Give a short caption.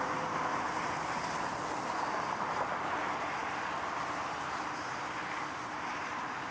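Steady loud outdoor noise: road traffic mixed with the jet engines of a Boeing 737-800 approaching to land, with a few faint tones that slowly fall in pitch and fade.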